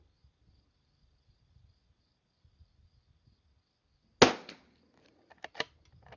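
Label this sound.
rifle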